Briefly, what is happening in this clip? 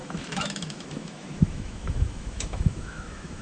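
Door hardware clicking.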